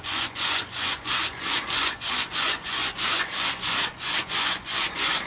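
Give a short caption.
A hand brush scrubbing the fins of an air-conditioner condenser coil, dry-brushing caked dirt off them.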